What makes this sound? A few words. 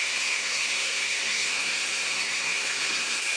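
power tool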